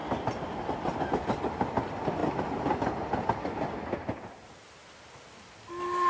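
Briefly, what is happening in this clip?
Narrow-gauge steam locomotive.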